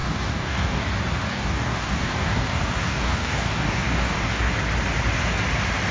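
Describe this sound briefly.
Road traffic moving slowly through floodwater: vehicle engines running low and steady, with tyres swishing and splashing through standing water.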